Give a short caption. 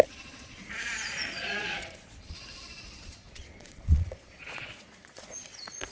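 Livestock bleating.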